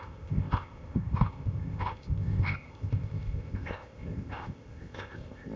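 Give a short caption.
A horse cantering on a sand arena.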